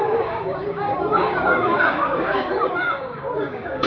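Several people talking at once, their voices overlapping in a steady babble of conversation.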